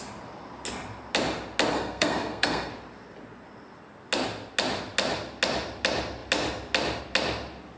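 Hammer driving a long steel nail into a thin pine strip. It starts with light taps and builds to a run of six blows, then after a short pause eight more even blows land at about two a second.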